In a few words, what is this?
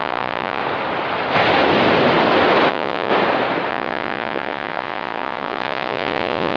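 ocean waves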